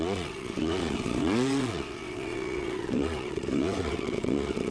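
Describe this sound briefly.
Dirt bike engine revving up and down over and over.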